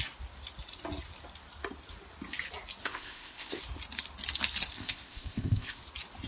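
Water from a garden hose splashing and dripping onto the leaves and soil of a vegetable bed, in scattered quiet drips and splashes.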